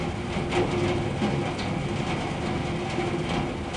rain on the window + thunder
Rain and thunder outside, sound on the window glass. A little thunder on the background. Recorded on a cheap fifine microphone.